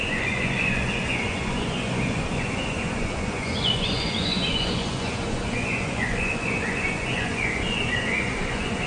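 Several birds chirping and twittering over each other, many short quick notes, over a steady low outdoor background rumble.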